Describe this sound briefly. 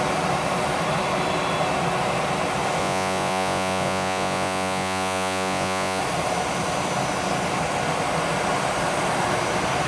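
An Airbus A320's jet engines running steadily: a continuous loud rushing noise with a faint high whine over it.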